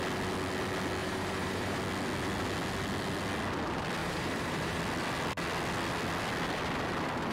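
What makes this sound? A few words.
motorcycle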